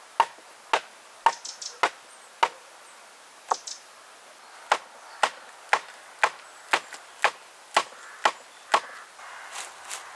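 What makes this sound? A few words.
wattle weaving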